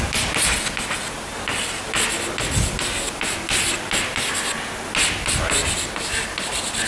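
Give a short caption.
Chalk writing on a blackboard: a string of sharp taps and short scratches as letters and numbers are written.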